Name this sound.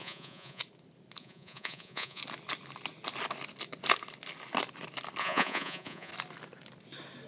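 foil wrapper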